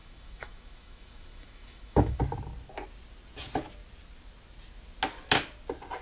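Scattered knocks and light clicks of things handled on a wooden workbench: a plastic glue bottle set down and small wooden box parts picked up and moved. The deepest, loudest knock comes about two seconds in, and sharp clicks follow a little after five seconds.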